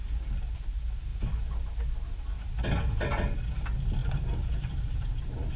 Lithuania, found fence - found fence in the forest
contact microphones on a piece of thrown away fence found in the forest